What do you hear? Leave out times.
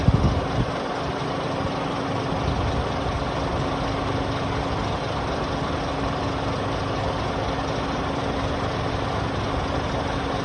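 Scania R440 truck's 13-litre straight-six diesel engine running steadily, powering the hydraulic Hiab crane as its boom unfolds.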